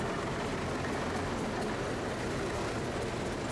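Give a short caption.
Vintage tractor engine running steadily, a low, even drone with no change in speed.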